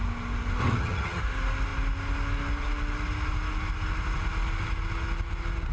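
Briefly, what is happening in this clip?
BMW E82 135i's twin-turbo inline-six running through a BMW Performance exhaust while the car is driven, with heavy wind rumble on an outside-mounted microphone.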